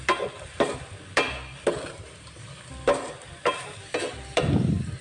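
Wooden spatula stirring small aballeng shellfish in a metal wok, scraping and knocking against the pan with the shells clattering, over a frying sizzle. There are about ten sharp strokes, roughly two a second, with a short pause midway.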